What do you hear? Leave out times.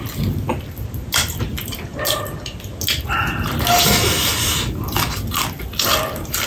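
Close-up eating sounds of a person chewing mouthfuls of rice and greens eaten by hand, with many short wet clicks and lip smacks at irregular intervals.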